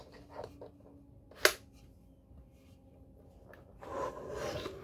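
A wireless keyboard being handled: its plastic fold-out foot clicks, with one sharp snap about one and a half seconds in after a few softer clicks. Near the end the keyboard rubs and scrapes against the table as it is turned over.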